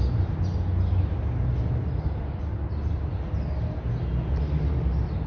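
Outdoor background: a steady low rumble with faint, scattered bird chirps.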